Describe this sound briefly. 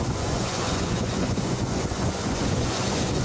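Abrasive-belt polishing machine running, its sanding belt grinding against a metal pot blank as the pot is polished: a steady, even rushing hiss.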